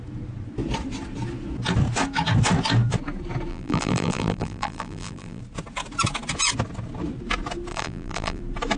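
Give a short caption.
Irregular clicks, knocks and scrapes of metal parts being handled and fitted onto a steel air-compressor tank.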